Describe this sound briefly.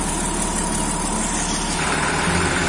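A new Massey Ferguson 9500 tractor's diesel engine running steadily at idle, just after being started with the key.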